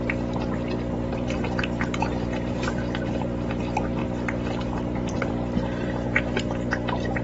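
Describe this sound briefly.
Aquarium filter running: water trickling with scattered small drips and pops over a steady low hum.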